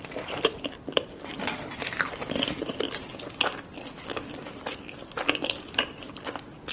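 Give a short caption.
A person chewing and biting garlic naan dipped in curry sauce, with many short irregular mouth clicks.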